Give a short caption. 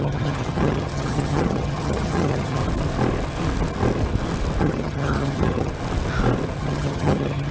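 Continuous rush of wind and rattling in the cockpit of the Aerocycle 3 human-powered aircraft.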